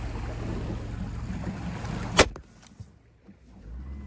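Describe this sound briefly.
Small motorboat's engine running steadily.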